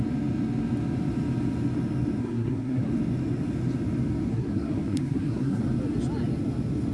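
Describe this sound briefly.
Steady cabin noise inside a Boeing 737 airliner on its descent: the deep, even rumble of the engines and airflow.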